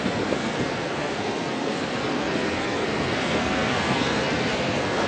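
Ocean surf breaking on a beach: a steady wash of white water that grows slightly louder toward the end.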